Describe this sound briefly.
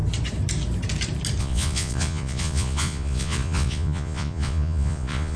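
Fingers scratching through a Bengal kitten's fur, heard as irregular crackling clicks over a low rumble.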